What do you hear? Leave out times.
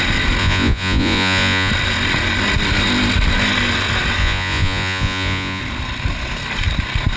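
Enduro dirt bike engine heard up close from the bike itself, revving up and down continuously as it is ridden over a rough forest trail, with occasional sharp knocks from the bumpy ground.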